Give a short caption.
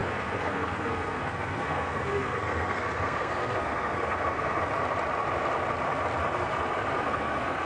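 A consist of HO-scale model diesel locomotives running past with a steady diesel-engine drone.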